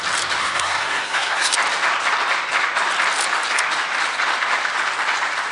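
A crowd applauding, many people clapping steadily.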